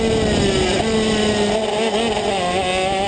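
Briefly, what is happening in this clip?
Racing kart engine heard from the driver's seat under hard running.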